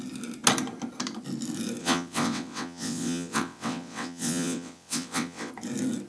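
Threading die cutting an 1/8 BSP thread on a small brass fitting, turned by hand in short strokes with an adjustable spanner: a run of rasping, rubbing strokes broken by several sharp clicks.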